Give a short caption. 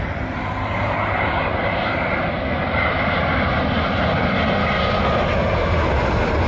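Airbus A350-900's Rolls-Royce Trent XWB turbofans on landing approach, a steady jet rumble with a high whine on top, growing steadily louder as the airliner comes closer.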